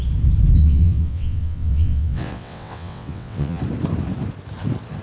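Outdoor background: a low rumble with a bird giving a short, falling chirp over and over, about every half second. About two seconds in, the rumble stops abruptly, leaving a quieter background with a few faint ticks.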